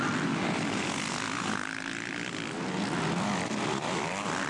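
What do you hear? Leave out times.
Several four-stroke motocross bikes racing past, their engines revving up and down with the pitch rising and falling as they accelerate and change gear. Loud and continuous.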